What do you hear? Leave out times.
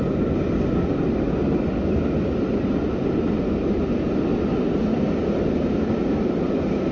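Train passing at close range.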